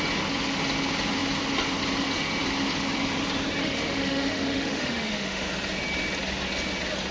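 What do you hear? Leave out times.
Diesel engine of a crawler excavator running steadily.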